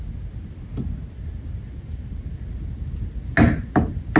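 Mostly quiet strain on a click-type torque wrench tightening a Galil rifle barrel into its receiver, then a short run of sharp clicks about three and a half seconds in: the wrench clicking as it reaches its set torque of about 130 foot-pounds.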